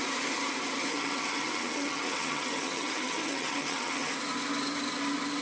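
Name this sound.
grinder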